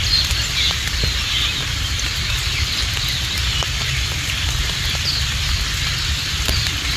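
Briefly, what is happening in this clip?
Outdoor birdsong: many small birds chirping and calling throughout.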